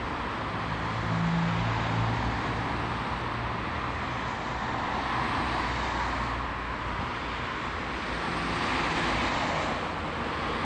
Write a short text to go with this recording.
The soundscape of today versus the soundscape of a memory…This is a recording I made today of the place where I used to go to elementary school. What you hear now is medium traffic, rhythmic, mostly made out of small cars and vans. Twenty years ago it was very different, there was no diverting route in my town for heavy traffic so lorries used to drive through this very street. There used to be a tram line as well carrying people from one end of the city to the other (later it was dismantled). The rhythm was much more syncopated as heavy traffic was not all throughout the day, but was noisy, loud and low-frequency-based. The tram was the constant, with its metallic overtones. Now all of these are just sonic memories, sonic flashbacks that the mind brings when all it can hear is traffic, traffic, traffic. Recorded with Zoom H2n in surround mode